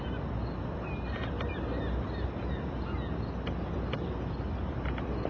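Steady background hiss, with a few sharp clicks and some brief high chirps, the strongest cluster about a second in.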